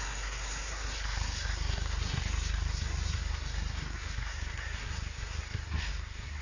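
Mercedes-AMG GLC 43's twin-turbo V6 engine running at low speed as the SUV drives through deep snow, a steady low drone over a hiss. The engine is louder from about one and a half to three and a half seconds in as the car passes close, then eases off as it moves away.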